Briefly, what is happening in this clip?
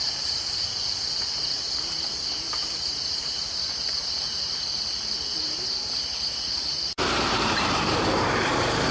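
Steady insect chorus: a shrill, fast-pulsing buzz with a faint click or two.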